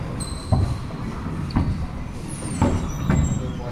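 Handball rally in an enclosed four-wall court: four or five sharp slaps of the ball off hand, walls and floor, echoing in the court, with sneakers squeaking on the hardwood floor.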